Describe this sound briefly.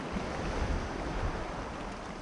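Small waves washing onto a sandy shore.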